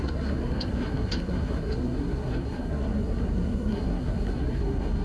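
Steady low hum of a car cabin, with a few faint soft mouth clicks from chewing in the first second or so.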